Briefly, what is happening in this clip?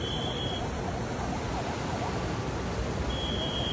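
Steady rushing of water.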